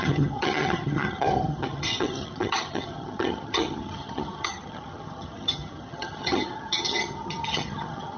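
Moong dal tipped from a steel bowl into a pressure cooker: a dense clatter of grains and metal clinks at first, thinning after a couple of seconds to scattered light taps of the bowl against the cooker as the last of it is shaken out.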